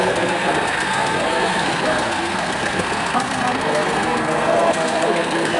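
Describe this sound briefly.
Engine of a Hanomag WD steel-wheeled tractor running steadily under load as it pulls a plough, mixed with the voices and chatter of people around it.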